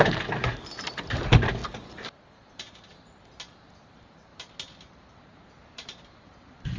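Rattling and clinking handling noises as a door is opened and someone steps out, followed by a quieter stretch where a few single drops of drizzle tick onto wet, puddled ground. A louder low rumbling noise comes in near the end.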